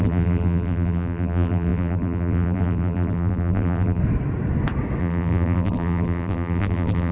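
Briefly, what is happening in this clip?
Steady low rumble of tyres and engine heard inside a moving car's cabin.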